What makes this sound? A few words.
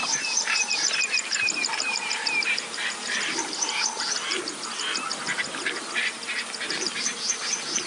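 birds and insects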